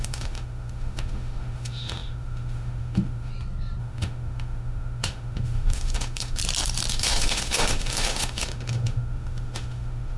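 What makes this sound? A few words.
card pack wrapper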